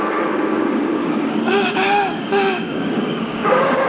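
A high-pitched voice giving three short rising-and-falling cries about two seconds in, over a steady hiss.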